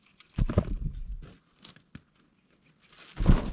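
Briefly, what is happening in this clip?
Digging out soil under a fallen tree stump: faint scattered scrapes and clicks.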